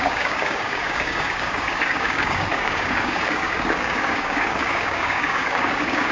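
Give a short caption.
Thin streams of a small waterfall falling from a height and splashing steadily onto a shallow stone-paved basin.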